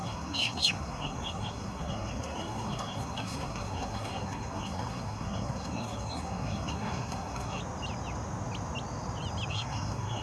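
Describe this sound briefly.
Chicks peeping.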